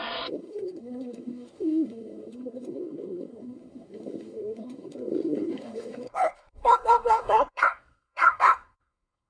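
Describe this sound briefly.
A run of separate animal sounds.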